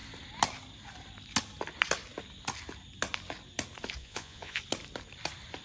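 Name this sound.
ball kicks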